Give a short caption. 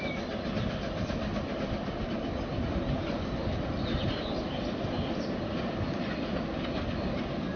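Henschel Monta narrow-gauge steam locomotive and its coaches running slowly on 600 mm track, coming closer: a steady running noise from the wheels on the rails that grows gradually louder, with a couple of single sharp clicks.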